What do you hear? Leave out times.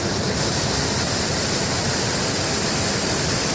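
Waterfall: water rushing steadily over rock ledges, a loud, even noise with no break.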